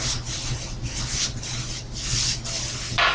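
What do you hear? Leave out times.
Two paintbrushes stroking thick bronze plaster paint onto the rough, porous outside of a clawfoot tub: a run of soft scratchy brushing strokes.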